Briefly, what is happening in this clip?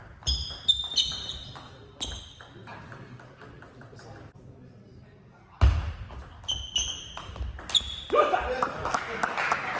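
Table tennis rallies: the plastic ball clicking quickly off the rubber bats and the table, and sports shoes squeaking in short high chirps on the hall floor.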